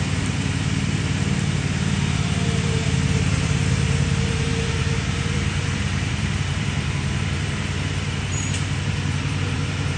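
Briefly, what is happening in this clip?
Steady low mechanical hum of a running motor, unchanging throughout, with a faint fast even ticking high in pitch over it.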